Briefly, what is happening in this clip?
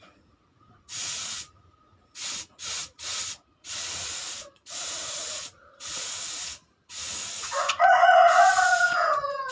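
Gravity-feed paint spray gun hissing in about a dozen short bursts as the trigger is pulled and released.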